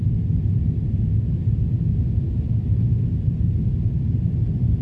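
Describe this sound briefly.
Jet airliner's engines and rushing airflow heard from inside the passenger cabin as a steady, deep rumble during the climb after takeoff.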